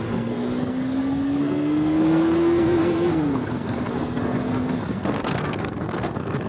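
KTM Duke 390's single-cylinder engine accelerating, its pitch climbing steadily, then dropping with an upshift about three seconds in and holding briefly. Near the end the engine tone fades under rushing wind noise on the microphone.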